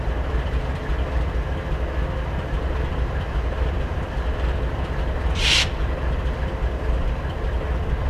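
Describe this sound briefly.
GE diesel locomotives idling with a steady low drone.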